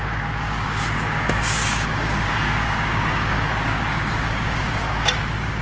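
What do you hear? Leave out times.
Steady workshop background noise, a constant whooshing hiss over a low electrical hum, with a few light clicks and taps from a steering column being handled.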